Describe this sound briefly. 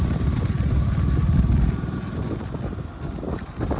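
A two-wheeler's engine running as it rides along a wet road, with wind buffeting the microphone.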